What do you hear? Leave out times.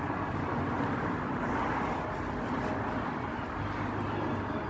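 City street traffic: a steady hiss of vehicles on the road.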